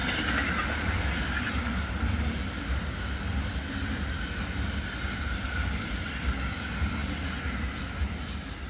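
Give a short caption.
Intermodal container freight train passing close by: a steady rumble of wagon wheels on the rails with clickety-clack.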